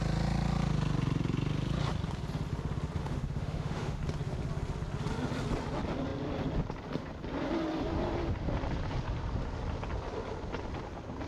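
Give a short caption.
Dirt bike engine revving up as the bike pulls away.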